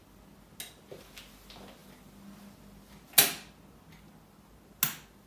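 Turntable tonearm and stylus being handled: a few light clicks, then a loud pop about three seconds in and a second sharp pop about a second and a half later.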